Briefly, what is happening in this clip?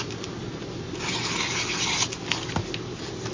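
Marker tip drawing loops on a paper journal page: faint scratchy rubbing strokes in three short spells with quieter pauses between.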